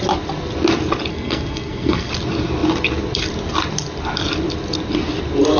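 Fingers mixing soft rice and coconut sambol on a plate, with scattered sharp crackles as pieces of fried papadam are pressed and broken, busier near the end.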